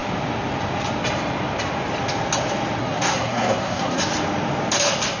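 Sheet metal clinking and scraping in short bursts as it is laid on a press brake's bottom die, the loudest clatter near the end, over a steady machine hum.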